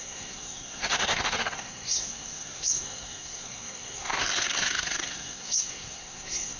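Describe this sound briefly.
Nature ambience of short, high bird chirps, scattered irregularly over a steady high tone.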